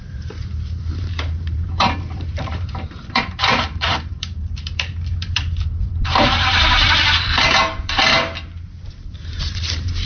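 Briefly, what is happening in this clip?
Small metal parts and hand tools clinking and clicking in a scattered series of sharp ticks as screws and a sheet-metal engine shield are fitted back on.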